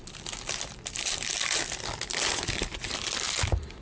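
Crinkling and rustling as trading cards and foil card-pack wrappers are handled, in several irregular bursts.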